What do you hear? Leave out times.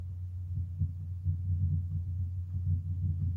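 Steady low electrical hum on a quiet line, with faint, irregular soft low thumps scattered through it; no speech.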